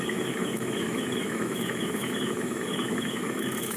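A steady low mechanical hum, like a motor running, with a faint high pulsing about twice a second.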